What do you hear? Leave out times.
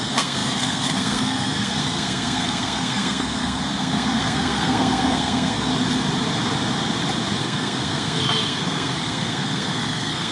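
Steady outdoor background noise.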